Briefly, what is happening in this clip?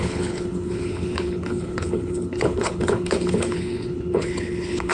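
A hand screwdriver turning tiny Phillips screws into a plastic headlight projector bracket.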